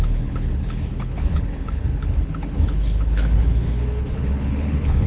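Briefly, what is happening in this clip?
A van on the move, heard from inside the cab: steady low engine and road rumble, with a faint regular ticking through much of it.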